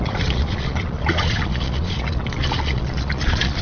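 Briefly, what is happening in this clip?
Clothing rustling and rubbing against a body-worn action camera, with many scattered clicks and crackles over a steady low rumble.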